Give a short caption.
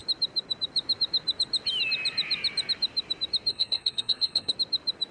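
Eagle giving about eight separate whistled calls, each sliding sharply downward in pitch. Under them runs a fast, even, high-pitched pulsing trill.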